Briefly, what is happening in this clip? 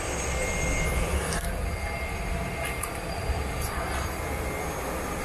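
Cessna Grand Caravan's Pratt & Whitney PT6A turboprop engine and propeller heard from inside the cabin during taxi.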